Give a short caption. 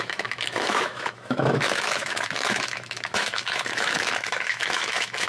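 Crinkling and crackling of a foil blind bag being handled and torn open by hand, after the small cardboard blind box around it is pulled apart.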